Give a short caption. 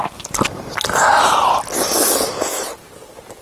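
Close-miked eating of water-soaked rice (panta bhat) by hand: wet mouth clicks and chewing.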